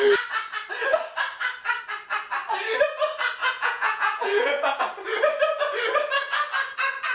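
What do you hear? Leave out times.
A man's long, exaggerated villain's laugh.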